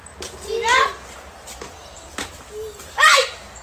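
A child's high-pitched voice in short calls and exclamations, with two rising calls about a second in and near the end, the later one the loudest, over a steady low hum.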